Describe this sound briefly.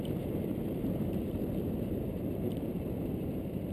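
Wind buffeting the camera's microphone while riding a bicycle, mixed with the rumble of knobby tyres over paving stones and concrete sidewalk.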